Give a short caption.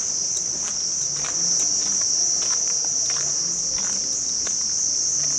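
A steady, loud, high-pitched drone of insects singing in the trees.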